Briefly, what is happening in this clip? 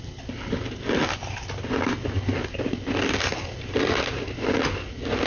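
Thin sheets of powdery carbonated ice crackling as fingers break them and crunching as pieces are bitten and chewed: a steady run of short, crisp cracks.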